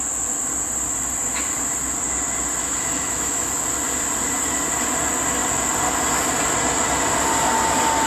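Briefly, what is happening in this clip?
CSX intermodal freight train approaching and passing.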